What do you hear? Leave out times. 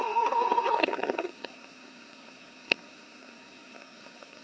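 Police radio channel between transmissions.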